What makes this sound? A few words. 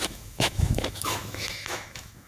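sigh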